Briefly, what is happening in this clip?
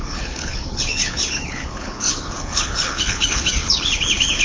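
A group of common mynas chattering: rapid runs of short sliding calls in overlapping bursts.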